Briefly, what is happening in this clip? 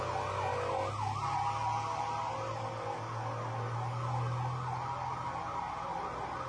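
Several emergency-vehicle sirens sounding at once as the vehicles drive past.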